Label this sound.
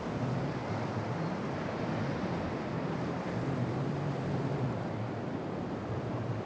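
ocean waves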